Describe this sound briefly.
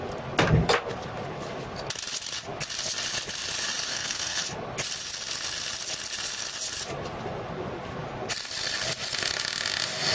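MIG welder laying plug welds on steel chassis legs.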